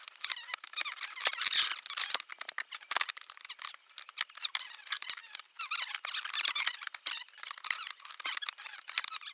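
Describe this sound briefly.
High-pitched, squeaky chatter with no low end, typical of table talk played back sped up. The voices come out too high and fast to make out words.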